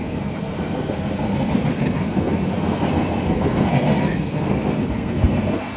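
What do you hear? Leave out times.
Norfolk Southern freight train of empty pipe cars rolling past at speed: a steady, loud rumble and rattle of steel wheels on the rails.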